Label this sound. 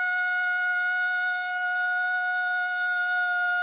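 air horn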